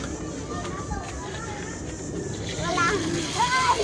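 Chatter of children's voices in the background, growing into louder shouts or laughter near the end.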